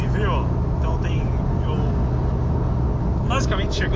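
Steady low drone of a Porsche 911 Turbo S's twin-turbo flat-six with road noise, heard inside the cabin while cruising at highway speed.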